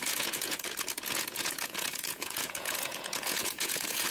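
Fingers picking at and peeling a sticker seal on a paper bag: soft, irregular paper crinkles and small ticking clicks.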